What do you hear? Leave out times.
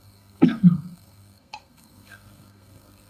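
A person coughing.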